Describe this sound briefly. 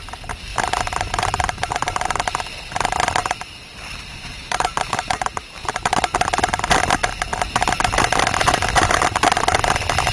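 Wind buffeting the microphone and snowblades scraping over snow during a downhill run.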